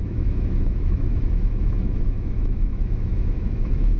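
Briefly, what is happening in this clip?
Low, steady road and engine rumble of a car being driven, heard from inside the cabin.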